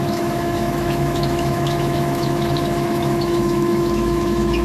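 Battered banana fritters deep-frying in hot oil in a wok: steady sizzling with scattered small crackles, over a steady hum.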